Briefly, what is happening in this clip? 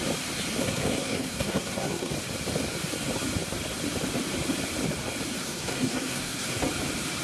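Steel mill roller conveyor and reheat furnace running, carrying a red-hot steel billet. A loud, steady hiss with an irregular low rumbling clatter underneath.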